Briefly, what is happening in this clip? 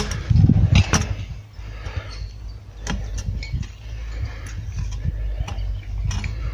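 Handling noises from tree-seedling planting work: scattered sharp clicks and knocks.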